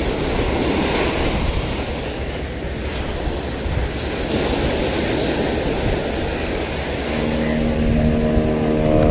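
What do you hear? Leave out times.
Small waves washing onto a sandy beach, with wind on the microphone.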